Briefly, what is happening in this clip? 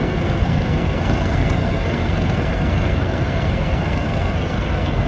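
Steady low hum of heavy diesel engines, unbroken throughout.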